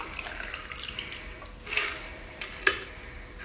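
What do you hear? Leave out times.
Green cucumber cocktail poured from a metal cocktail shaker through a strainer into a stemmed glass: a faint pour of liquid with a few light clicks.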